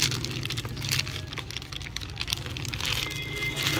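Thin plastic bag crinkling and crackling in irregular bursts as a camera battery is pulled out of it, over a low steady hum.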